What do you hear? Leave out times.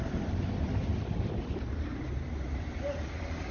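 Fire engines driving by on a cobbled street, their diesel engines and tyres rumbling, louder and softer as they pass.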